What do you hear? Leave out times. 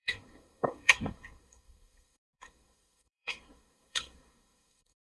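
Close-up eating sounds: a person chewing boiled chicken.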